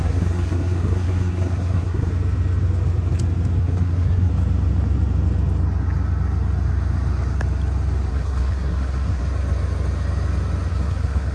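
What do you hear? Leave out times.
Vehicle engine idling: a steady, unchanging low rumble.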